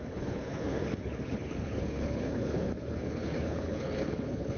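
Honda CRF230L's single-cylinder four-stroke engine running steadily while the bike is ridden, heard from inside the rider's helmet along with wind rumble.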